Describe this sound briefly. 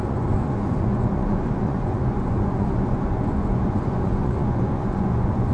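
Steady road and tyre rumble heard inside the cabin of a Porsche Taycan Turbo S, an electric car, cruising at constant speed on cruise control, with a faint steady hum underneath and no engine note.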